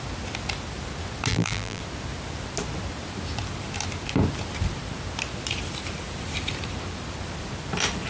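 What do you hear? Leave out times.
Plastic Lego bricks being pressed onto a small model and handled: about a dozen sharp, scattered clicks over near silence.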